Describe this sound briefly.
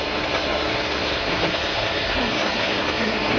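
Electric pedestal fan running: a steady motor hum under an even rush of air.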